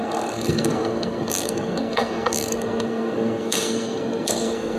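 Three sharp metallic clicks from hand tools working on a bicycle crankset, the loudest near the middle, with softer rustling handling noise between them over a faint steady hum.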